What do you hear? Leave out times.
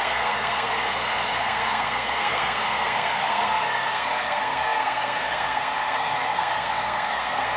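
Handheld hair dryer running steadily, blowing air onto a wet cat's fur.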